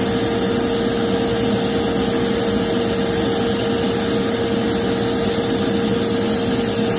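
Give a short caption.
Bandsaw running steadily with an even hum, its blade slicing through a round section of log.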